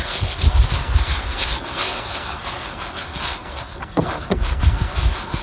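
Rustling and rubbing noises over a gusty low rumble of wind on the microphone, with two sharp knocks about half a second apart a little past the middle.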